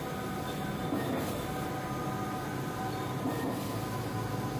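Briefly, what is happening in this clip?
Skyjet 512 large-format flex printer running while printing.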